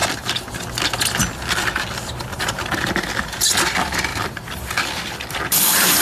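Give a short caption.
Gloved hands scrub and handle a Smeg blender jar and its parts in a stainless-steel sink, making irregular rubbing and small clinks.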